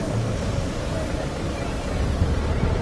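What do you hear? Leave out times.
Steady low rumble of a car driving slowly along a dirt street, engine and tyre noise picked up by a camera mounted on the car's outside.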